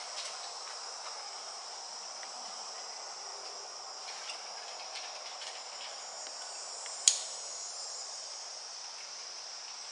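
Steady, high-pitched chorus of insects droning evenly. A single sharp click cuts through about six and a half seconds in.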